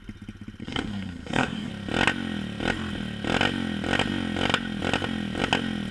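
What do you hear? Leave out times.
Pit bike's single-cylinder engine idling.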